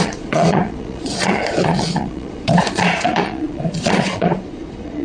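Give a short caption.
Kitchen knife slicing and dicing a green bell pepper on a wooden cutting board: a run of irregular knocks as the blade cuts through and strikes the board.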